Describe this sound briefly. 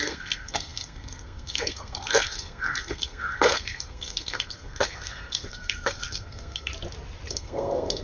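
Water splashing and dripping in irregular, sharp little splashes, with a few short bird chirps.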